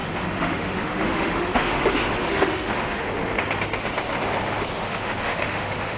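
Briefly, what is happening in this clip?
City street traffic heard from a moving bicycle.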